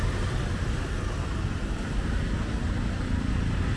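City street traffic noise: a steady low rumble of vehicles.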